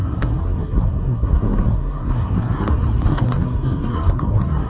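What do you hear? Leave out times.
Wind rushing over the microphone of a riding mountain biker's camera, a steady low rumble, with the bike's tyres running over a dirt trail and frequent sharp clicks and rattles from the bike over the bumps.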